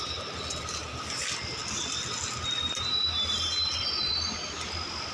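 Forest ambience: a bird gives short, high whistled notes in a few quick stepping series. Two sharp clicks sound about one and a half and two and a half seconds in.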